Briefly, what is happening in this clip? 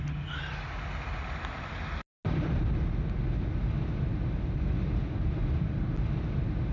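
A vehicle driving, its steady engine and road rumble heard from inside the cab.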